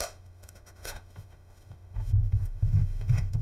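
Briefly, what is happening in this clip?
A small cardboard mailing box being handled on a desk: a few sharp clicks and taps.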